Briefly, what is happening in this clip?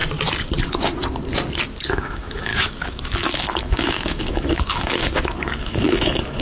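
Close-miked chewing and crunching of crispy battered fried pork (tangsuyuk), a run of irregular crunchy bites.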